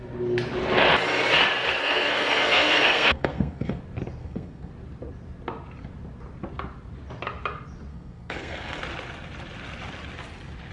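Personal bullet-style blender running for about three seconds on a thick green smoothie mix, then cutting off suddenly. A spoon then clicks and scrapes the mix out of the blender cup into bowls, and near the end granola rattles and rustles as it is poured from a plastic bag.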